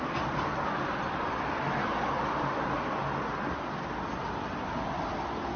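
Steady hum of street traffic and outdoor background noise, swelling slightly in the middle.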